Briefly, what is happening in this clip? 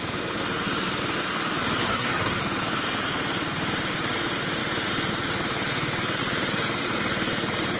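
Westland Gazelle helicopter running with its main rotor turning: a steady high turbine whistle over continuous rotor and engine noise.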